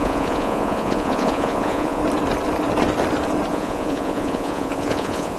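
A bicycle being ridden: steady rolling and wind noise with scattered light clicks, and a faint steady hum that fades out in the last second or two.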